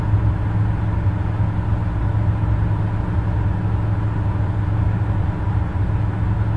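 Steady low hum with a faint higher tone above it, unchanging throughout.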